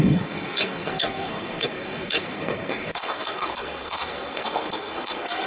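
Light clicks of typing on a phone's touchscreen keyboard, irregular and sparse at first, then quicker and closer together about halfway through.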